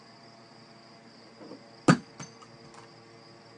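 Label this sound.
voice and hum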